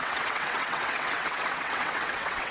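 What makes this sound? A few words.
applause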